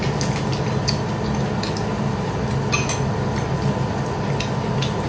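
Eating sounds from people eating rice by hand: faint, scattered clicks and small wet mouth sounds of chewing and fingers in rice, over a steady low hum.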